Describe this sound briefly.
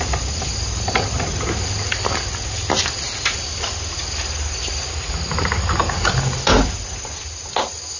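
A steady, high-pitched insect chorus.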